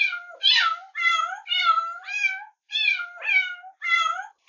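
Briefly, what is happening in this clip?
Kittens mewing over and over in high, thin calls.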